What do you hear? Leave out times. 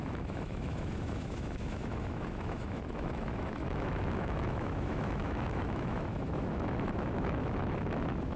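Wind buffeting the microphone over the steady road and engine noise of a moving vehicle, with a faint whine drifting slowly in pitch.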